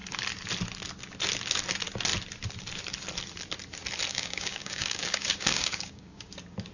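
Plastic poly mailer bag crinkling and rustling as it is handled and pulled open, stopping about three-quarters of the way through. A few light knocks follow near the end.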